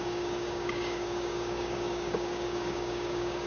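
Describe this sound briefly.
A few light clinks of chopsticks against a glass shot glass, four short ticks spread out.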